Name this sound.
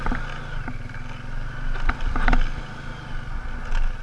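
ATV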